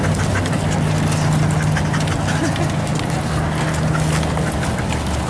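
Dogs' claws clicking on a wooden deck as a group of dogs walks about, many irregular light clicks over a steady low hum.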